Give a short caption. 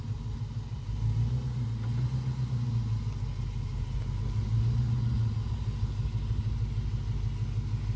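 1978 Ford Bronco's V8 engine running at low revs while the truck crawls over lava rock.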